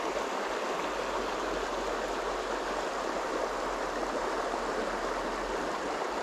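Shallow river running over a stony bed through riffles: a steady, even rush of water.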